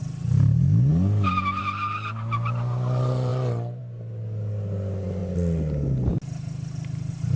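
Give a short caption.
Mk4 Volkswagen Golf engine revving hard.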